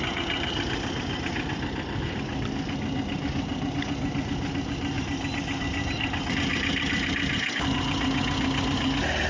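Tata Ace Gold mini-truck's engine idling steadily, a little louder in the last few seconds.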